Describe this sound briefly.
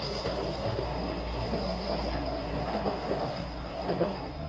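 Sotetsu 9000 series electric train pulling out of a station: the VVVF-inverter traction motor whine climbs steadily in pitch as it accelerates.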